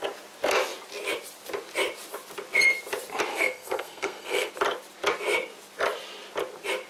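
Morse taper 2 machine reamer being turned by hand with a wrench inside a steel lathe tailstock quill, cutting the taper with oil: a string of uneven scraping and clicking strokes, two or three a second, with a short squeak about two and a half seconds in.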